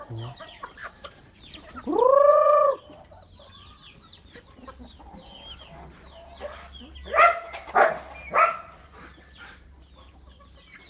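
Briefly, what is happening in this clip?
A flock of native chickens clucking and squawking as they feed.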